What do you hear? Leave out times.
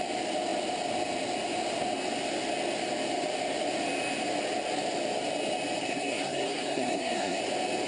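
Shop-Vac wet/dry shop vacuum running steadily, a constant loud whine from its motor with air rushing through the hose.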